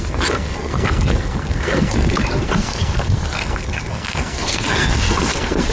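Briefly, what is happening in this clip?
Choppy water lapping and slapping against a plastic fishing kayak's hull, with wind rumbling on the microphone. Short knocks and splashes come throughout as a long-handled landing net is swung around and dipped into the water beside the boat.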